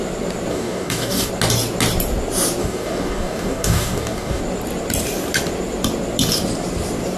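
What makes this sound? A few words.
cutlery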